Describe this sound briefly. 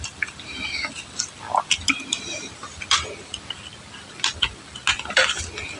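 A handful of faint, short clicks from a stripped wire and a plastic double light switch being handled, as the wire is pushed into the switch's push-in terminals.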